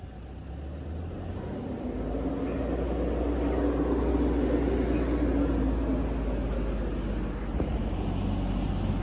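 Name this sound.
vehicle engine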